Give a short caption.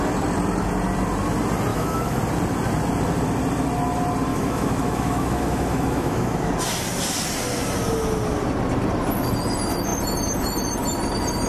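1996 Nova Bus RTS-06 transit bus's Detroit Diesel Series 50 engine and Allison VR-731 automatic transmission heard on board: the diesel runs under load, its pitch climbing several times as the bus accelerates through the gears.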